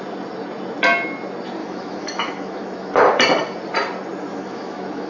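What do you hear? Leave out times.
Kitchen utensils clinking against a cast-iron skillet and a plate: a series of sharp, briefly ringing clinks.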